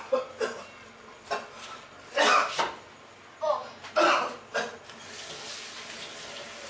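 A man coughing hard in a string of harsh, irregular bursts, then from about five seconds in a steady hiss.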